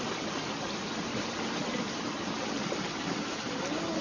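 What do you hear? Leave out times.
Steady rushing of a stream flowing over rocks.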